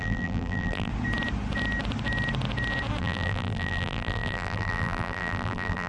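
A car's in-cabin warning chime beeping steadily, about two short high beeps a second, over low engine rumble, with a brief patter of small clicks in the middle.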